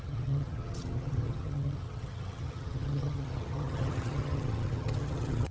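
Car cabin noise while driving: a heavy low rumble of engine and road, with the engine note rising and falling a few times. It cuts off suddenly near the end.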